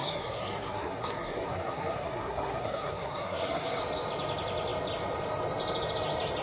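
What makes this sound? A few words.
birds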